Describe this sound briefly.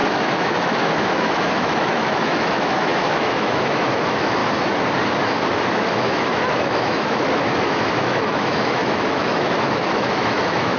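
Steady rush of flowing water, an even sound that holds unchanged throughout.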